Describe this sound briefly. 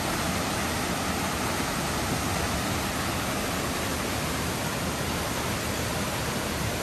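Waterfall in full flow, running high with water, its fall onto the rocks giving a steady, unbroken rush.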